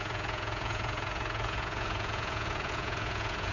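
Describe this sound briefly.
Diesel farm tractor engine running steadily under load while pulling a rear levelling blade through loose soil.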